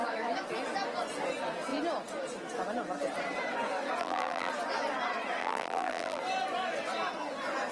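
Chatter of several people talking over one another, with no single voice clear.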